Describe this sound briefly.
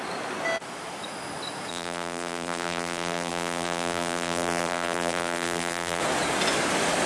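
Bombardier Flexity Outlook low-floor streetcar running past on street track.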